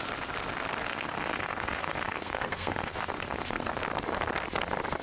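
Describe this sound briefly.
Motorcycles riding along at road speed.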